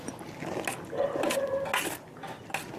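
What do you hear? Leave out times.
Eating sounds: a metal spoon clinks and scrapes irregularly against a metal tray, with mouth sounds of slurping and chewing in between. Short pitched sounds are also heard at times.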